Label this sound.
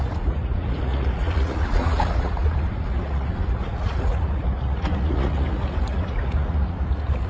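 ocean waves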